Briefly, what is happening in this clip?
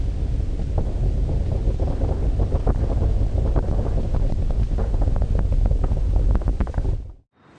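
Saturn IB rocket engines at liftoff.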